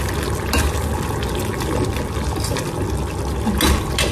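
Coconut curry bubbling in a stainless steel pot on a gas burner, with a metal spoon stirring in a second stainless pan and clinking against it a few times, twice near the end.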